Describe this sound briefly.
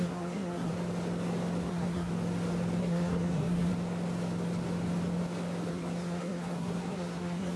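Centurion Typhoon 23 ft wakeboard boat's engine running steadily at towing speed, with the rush of its churning wake and the wind.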